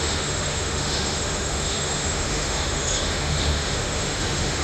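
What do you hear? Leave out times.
Morning city ambience heard from a high balcony: a steady low hum of the city, with many small birds chirping in short calls throughout, and a faint steady high-pitched tone.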